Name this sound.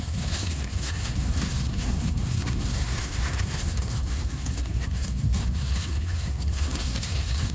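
leaf rustling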